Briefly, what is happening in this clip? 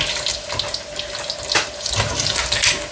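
Silicone spatula stirring thick, wet curry in a stainless steel pot: soft squelching and scraping with scattered light clicks, under a faint steady hum.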